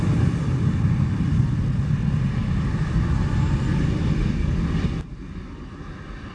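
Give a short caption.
Boeing 737 jet engines running at high thrust as the airliner begins its takeoff roll: a loud, steady jet roar with whining tones.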